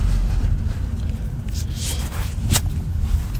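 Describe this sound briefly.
Car driving slowly, heard from inside the cabin: a steady low engine and road rumble.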